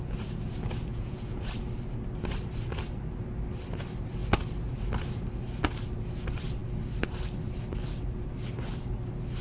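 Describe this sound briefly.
2018 Topps Heritage baseball cards being flicked and slid through the hands one after another: a quick run of soft flicks with a handful of sharper snaps, over a faint steady hum.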